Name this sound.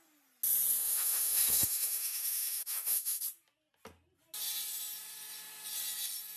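power tools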